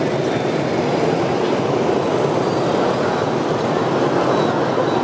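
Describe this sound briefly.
Dense motorbike and scooter traffic in gridlock: many small engines running at once, blending into a steady, unbroken drone.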